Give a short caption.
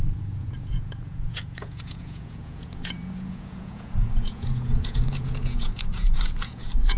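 Clusters of quick sharp clicks and scraping with low thuds, coming and going: handling and digging noises of metal and dirt worked close to the microphone.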